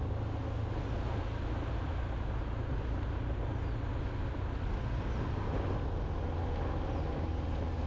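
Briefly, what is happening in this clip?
Motorbike riding along a road: a steady engine drone with wind rumble on the microphone.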